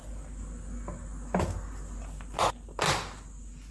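Plastic food container with a snap-on lid being handled: a soft knock about one and a half seconds in, then two sharp clicks a little under half a second apart.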